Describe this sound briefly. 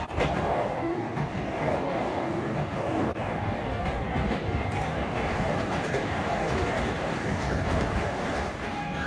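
JR electric trains running on the tracks, a steady rumble with wheels clacking over rail joints and points and a few sharp clicks.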